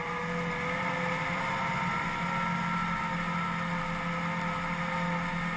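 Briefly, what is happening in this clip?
Case IH combine harvesters and a grain-cart tractor running while harvesting wheat: a steady engine drone with a whine that wavers slightly in pitch.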